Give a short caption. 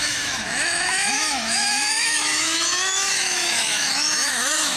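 Nitro radio-controlled cars' small glow-fuel engines revving up and down as they drive, several whines rising and falling over one another.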